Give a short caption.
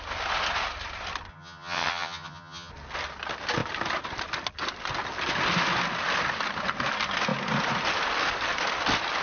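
Empty aluminum beverage cans clattering and rattling against each other and the pavement as they are handled and tipped out in a mass.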